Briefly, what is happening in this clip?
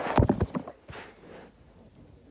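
Handling noise from a phone held close: scattered faint rustles and small knocks.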